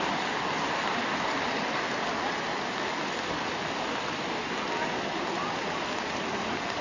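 Steady rain falling on wet pavement, an even hiss with no single sounds standing out.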